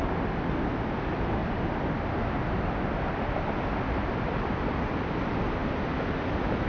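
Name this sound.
waterfall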